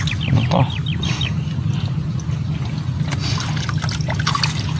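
Water dripping, trickling and lightly splashing as a wet gill net is hauled up out of the lake by hand. A quick run of short falling chirps sounds near the start, over a steady low rumble.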